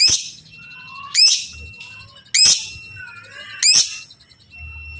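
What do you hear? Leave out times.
Lovebird calling.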